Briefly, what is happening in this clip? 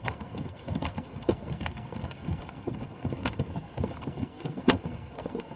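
Plastic pedal boat being pedalled along: water churning under the hull.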